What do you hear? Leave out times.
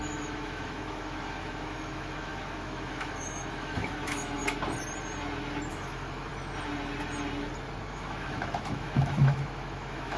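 Zetor Forterra 140 HSX tractor's diesel engine running steadily while it powers a forestry trailer's hydraulic log crane. Several sharp wooden clunks come as the grapple drops and knocks logs.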